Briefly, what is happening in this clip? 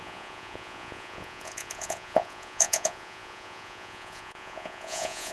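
Scattered light clicks and taps of small metal parts.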